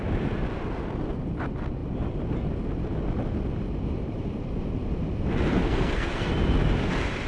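Wind buffeting the camera's microphone in flight under a tandem paraglider: a loud, steady rumble that swells about six seconds in and eases near the end.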